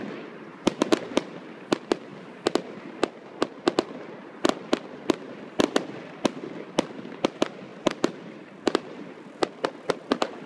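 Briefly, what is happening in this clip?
Fireworks display: a continuous run of sharp bangs and crackles from aerial shells bursting overhead, over a low rolling haze of sound.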